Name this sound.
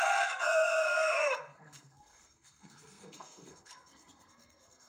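rooster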